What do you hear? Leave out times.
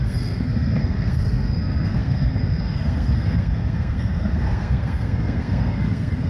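Double-stack intermodal freight cars rolling past, a steady low rumble of wheels on rail.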